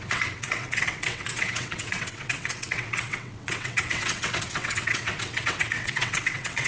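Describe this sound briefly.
Continuous fast typing on a backlit mechanical keyboard with round, typewriter-style keycaps.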